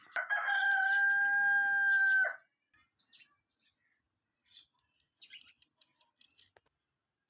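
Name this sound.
rooster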